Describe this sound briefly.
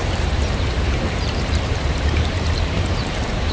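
Small stream of water running and trickling steadily over stones as it refills, its flow returning after a blockage upstream was cleared.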